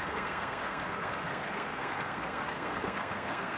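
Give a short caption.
Steady rain falling, an even hiss, with a few brief low thumps spread through it.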